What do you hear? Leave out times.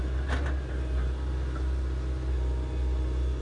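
Komatsu hydraulic excavator's diesel engine running steadily as it digs, with a few sharp knocks from the working machine.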